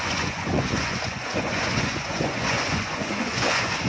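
Shallow water rushing over rock and sloshing through a woven basket as it is swept through the current, with a louder splash near the end.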